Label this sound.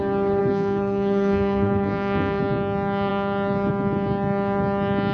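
ship horn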